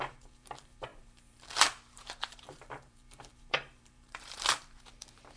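A deck of oracle cards being shuffled and handled: an irregular run of short slaps and rustles, with two louder strokes about one and a half and about four and a half seconds in.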